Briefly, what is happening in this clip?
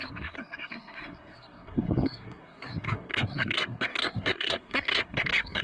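Rockhopper penguins calling.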